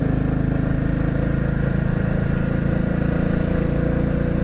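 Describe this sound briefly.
Royal Enfield Classic 350's single-cylinder engine running steadily at cruising speed, heard from on the bike.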